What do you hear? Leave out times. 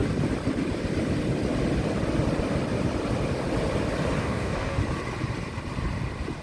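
Heavy surf from a storm swell breaking onto a sand beach.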